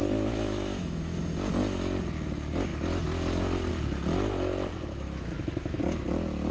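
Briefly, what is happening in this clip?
Yamaha 250F four-stroke single-cylinder dirt bike engine under hard riding, revs repeatedly rising and falling as the throttle is worked and gears change.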